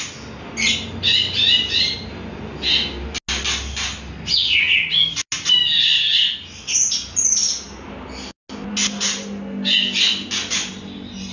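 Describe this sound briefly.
White-rumped shama (murai batu) and greater green leafbird (cucak ijo) giving kretekan: harsh, rapid rattling chatter in short repeated bursts, the agitated call used to provoke other songbirds into answering.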